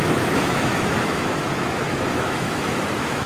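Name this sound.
ocean surf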